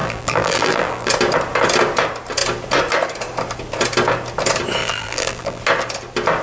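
Ratcheting refrigeration service wrench clicking in quick runs as it turns the liquid line service valve stem closed on an air conditioner's condensing unit, the first step of a manual pump down.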